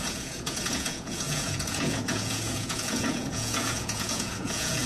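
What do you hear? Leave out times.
Built-in winding key of a 1960s Marx tin clockwork toy (Honeymoon Express) being turned to wind the spring, with irregular ratcheting clicks and mechanical rattle.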